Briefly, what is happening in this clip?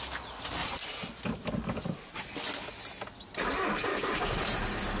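A few clicks and knocks.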